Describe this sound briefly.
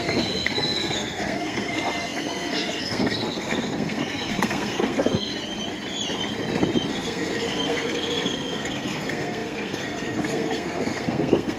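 Manifest freight train's cars rolling past with a steady rumble and clatter, while the wheels give wavering high-pitched squeals.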